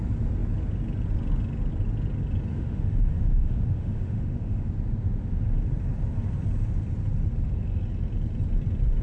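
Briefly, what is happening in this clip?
A car driving on a city street: a steady low rumble of engine and tyres on the road, with a few louder bumps.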